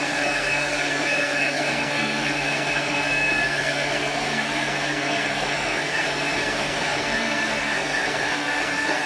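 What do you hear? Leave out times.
Thermomix food processor blending onion sauce at a steady high speed: an even motor whine with a low hum underneath, holding the same pitch throughout.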